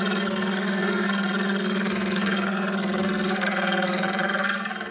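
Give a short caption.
Milling machine's gear cutter cutting a tooth in a metal bevel gear blank.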